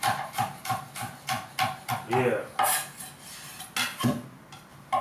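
Chef's knife dicing jalapeño peppers on a wooden cutting board: a quick run of blade knocks on the board, a few a second, with short pauses near the end.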